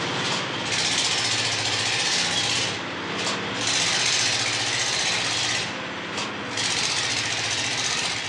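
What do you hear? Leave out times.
Diesel generator engine running steadily.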